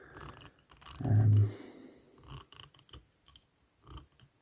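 Light scratching and scattered small clicks from objects being handled, with a short low vocal sound, a hum or murmur, about a second in.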